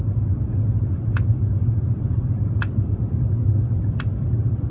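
Steady low rumble inside an Airbus A350-900's cabin on approach: the Rolls-Royce Trent XWB engines and airflow heard from a window seat over the wing. A short sharp tick repeats about every second and a half.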